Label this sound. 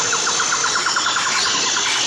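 songbird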